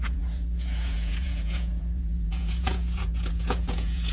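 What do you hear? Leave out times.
Intermittent scratching and crinkling as a freshly fried donut is worked with a utensil on a plate and paper towels, over a steady low hum.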